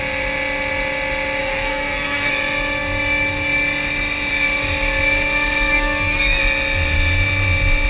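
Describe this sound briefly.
Align T-Rex 250 electric RC helicopter, in a Hughes 500E scale body, spooling up and flying.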